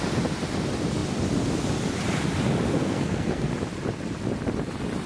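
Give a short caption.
Small sea waves breaking and washing up a sandy beach, with wind buffeting the microphone throughout.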